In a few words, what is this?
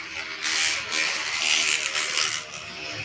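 gyroscope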